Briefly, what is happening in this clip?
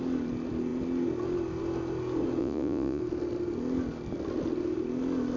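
Small motor scooter's engine running under way on a rough track, heard from the handlebars.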